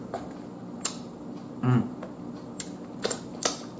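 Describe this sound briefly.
Close-miked eating sounds of barbecue ribs being chewed.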